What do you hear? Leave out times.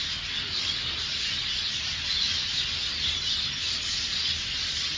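A roomful of budgerigars chattering and warbling without a break, a dense, steady twittering.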